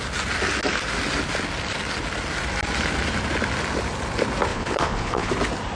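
Dachshund gnawing on a chew stick, with a few sharp cracks a little past the middle, the loudest about four and a half seconds in, over a steady hiss.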